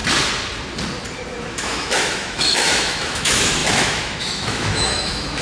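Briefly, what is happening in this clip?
Squash rally.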